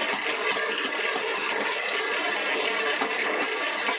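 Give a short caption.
Workshop power tools working a pale knife handle.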